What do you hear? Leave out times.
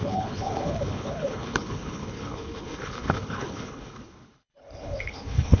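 A dove cooing in short repeated phrases over a steady background of insects and small chirping birds in tropical trees.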